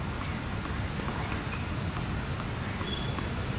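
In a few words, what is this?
tennis ball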